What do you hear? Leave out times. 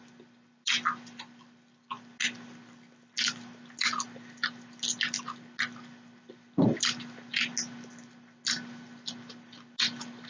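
Close-miked eating of shrimp noodles with vegetables.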